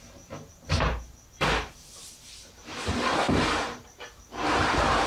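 Hinged wooden door panel of a chuck box being swung shut against the box, with a few sharp wooden knocks, the loudest about one and a half seconds in. Then the wooden box scraping as it is shifted on the bench.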